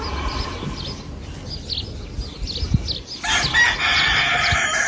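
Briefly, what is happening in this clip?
Farmyard animal calls: roosters crowing and chickens clucking at intervals, with a domestic cat meowing now and then.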